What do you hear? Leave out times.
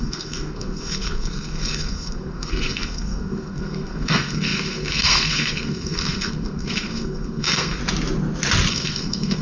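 Hands handling craft materials: a run of short rustles and crinkles.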